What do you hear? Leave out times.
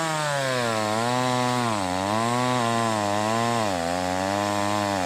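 Kioritz Echo CS-315 two-stroke chainsaw cutting through a log at full throttle, its engine note wavering as it bogs and recovers under load.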